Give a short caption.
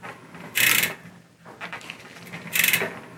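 A torque wrench ratchets faintly in three short spells as it is worked back and forth on a cassette lock ring tool, tightening the lock ring toward 40 newton metres.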